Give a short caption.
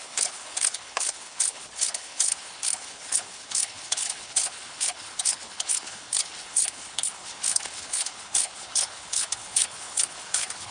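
Ratcheting wrench clicking as it backs out a long, already-loosened 12 mm coil pack bracket bolt.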